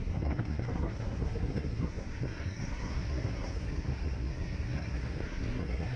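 Giant Reign E+ electric mountain bike riding fast down a dirt singletrack: wind buffeting the microphone over the rumble of tyres on dirt, with steady crackles and rattles as the bike bounces over the trail.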